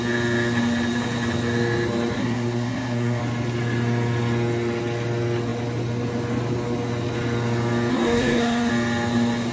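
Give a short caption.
High-speed router spindle on an AOKE CNC cutting table milling E-flute corrugated board: a steady machine whine with several tones over a hiss.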